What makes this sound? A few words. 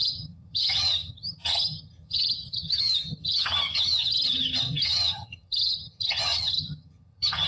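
sparrow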